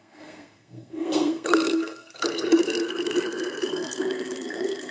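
Water poured from a glass jug of lemon water into a narrow-necked glass bottle, starting about a second in. The pouring tone rises steadily in pitch as the bottle fills.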